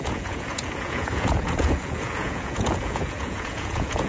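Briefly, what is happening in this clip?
Wind buffeting the microphone and mountain bike tyres rolling fast over a rough dirt trail.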